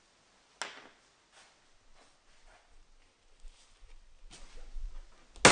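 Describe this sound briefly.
Acrylic (plexiglass) sheet being scored by hand with a plexiglass cutter drawn along a clamped straightedge, in a series of scraping strokes.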